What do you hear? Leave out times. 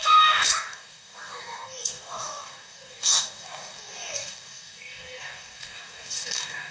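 Children's voices chattering, high-pitched, with several sharp clicks.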